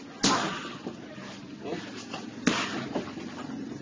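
Two kicks smacking a freestanding torso-shaped punching dummy: two sharp slaps a little over two seconds apart.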